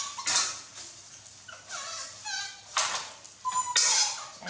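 Baby macaques giving short high squeaks and whimpering calls, with a couple of brief clanks of a metal spatula against a wok.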